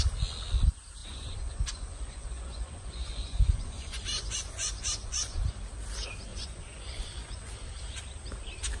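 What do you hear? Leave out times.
Small birds calling.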